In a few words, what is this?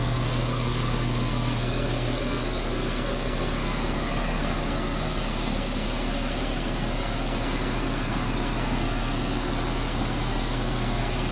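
truck engine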